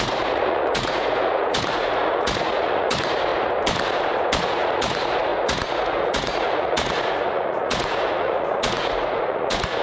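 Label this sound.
rifle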